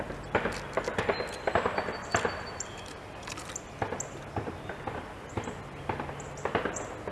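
Red-bellied woodpecker moving about on a wooden box feeder: irregular light taps, clicks and scratches on the wood. Faint short high chirps of other birds come in now and then.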